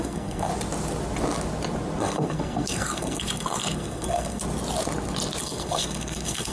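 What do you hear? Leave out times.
Close-miked crunching of tortilla (nacho) chips being bitten and chewed.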